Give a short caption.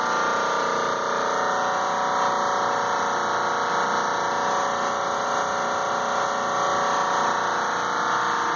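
Large Trane semi-hermetic reciprocating air-conditioning compressors running: a steady, loud mechanical drone with many held tones and no change in speed.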